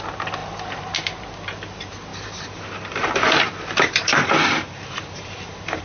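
Clear plastic packaging tray crackling and clicking as it is handled and a model locomotive is pulled out of it, with a few light clicks at first and a burst of crinkling from about two and a half to four and a half seconds in.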